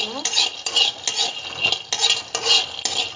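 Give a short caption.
Peanuts being stirred as they dry-roast in a kadai.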